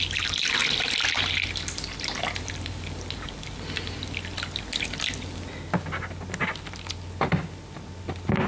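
Water from a plastic watering can splashing onto compost and plants, strongest in the first two seconds, then thinning to drips and pattering. A few sharp knocks and clicks come near the end.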